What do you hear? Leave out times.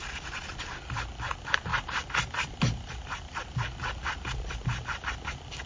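Paintbrush scrubbing watercolor across a canvas.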